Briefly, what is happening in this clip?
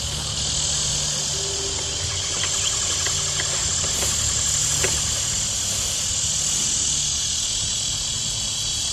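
A steady chorus of insects, a high even chirring, over a low rumble, with a couple of faint clicks.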